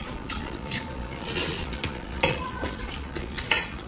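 Metal forks clinking and scraping on ceramic plates, with scattered sharp clinks, the clearest about halfway through and a few more near the end.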